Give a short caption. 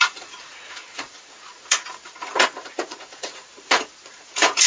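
Bar clamps being loosened and lifted off a steel table saw fence and handled: scattered metallic clicks and clanks.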